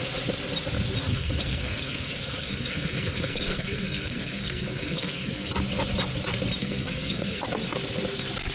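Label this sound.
frying food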